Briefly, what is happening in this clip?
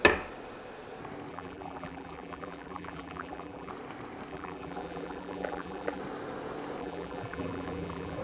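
Water simmering in a pot under a glass bowl of melting chocolate and butter (a double boiler), with a silicone spatula stirring the chocolate. There are a few sharp clinks of the glass bowl and pot.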